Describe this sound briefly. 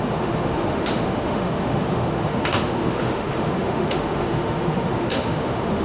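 A small screwdriver working screws into a laptop SSD's aluminium drive bracket: a handful of light, sharp metal clicks at uneven intervals over a steady hiss.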